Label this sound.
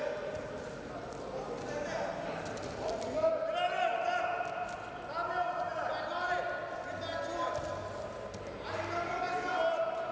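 whistle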